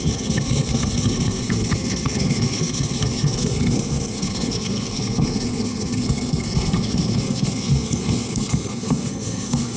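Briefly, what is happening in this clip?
Small nagura stone rubbed back and forth over a wet fine-grit water stone, a repeated gritty scrubbing that raises slurry on the stone's face.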